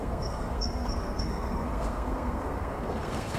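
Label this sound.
footsteps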